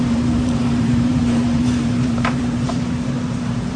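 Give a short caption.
Steady machine hum with a constant low tone, with a few faint clicks and knocks over it.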